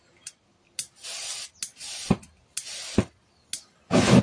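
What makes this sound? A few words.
birds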